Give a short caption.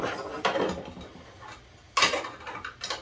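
Hands handling a hinged plastic enclosure and small plastic fittings.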